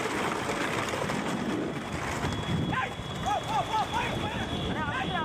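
A run of short, rising-and-falling shouted calls, coming quickly one after another in the second half, over a steady wash of motorbike engine and wind noise beside racing bullock carts.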